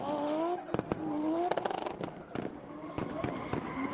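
Turbocharged 1JZ inline-six in a BMW E36 drift car revving hard again and again while sliding, each rev rising in pitch, with many sharp pops and cracks in between.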